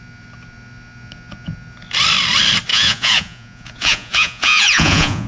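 Cordless impact driver driving a screw into wood: its motor spins up about one and a half seconds in. From about three and a half seconds in, sharp repeated impacts of the hammer mechanism set in, the tool's normal ratcheting action as it tightens the screw.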